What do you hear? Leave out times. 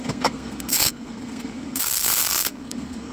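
A drill press drills into a steel bar clamped in a machine vise, its noise rising and falling as the bit cuts.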